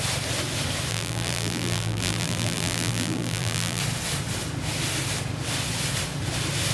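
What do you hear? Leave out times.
Dry straw rustling as handfuls are pulled apart and spread by hand: a continuous run of quick, scratchy rustles.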